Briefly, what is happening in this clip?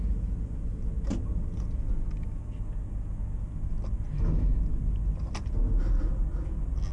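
Tower crane slewing, its drive giving a steady low hum, with a few sharp clicks and knocks along the way.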